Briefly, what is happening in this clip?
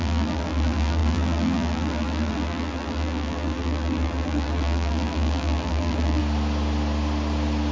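Steady low hum with a constant hiss, unchanging throughout, with no distinct clicks or knocks: background room noise of a running machine or electrical hum.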